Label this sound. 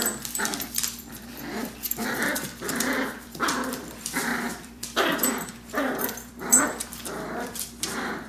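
dog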